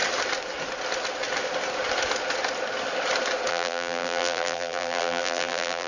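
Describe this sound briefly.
O scale model train running on tinplate three-rail track: a steady electric motor hum with a dense clatter of wheels clicking over the rail joints.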